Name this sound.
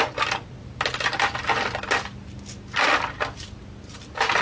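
beads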